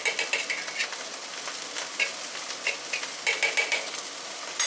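Fried rice sizzling as it is stir-fried in a pan, with a spatula scraping and clinking against the pan in quick clusters at the start, about three and a half seconds in, and near the end.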